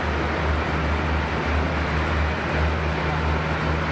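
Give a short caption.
Diesel passenger train running with a steady low, throbbing hum while its carriages roll slowly along the platform.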